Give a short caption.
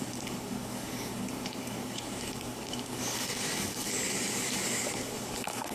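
A newborn sucking on a silicone pacifier.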